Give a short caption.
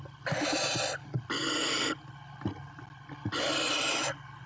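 Barn owl nestlings giving hissing 'snore' calls, the begging call of young barn owls.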